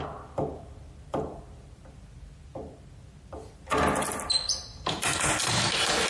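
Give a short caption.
A door chain lock rattling and clicking.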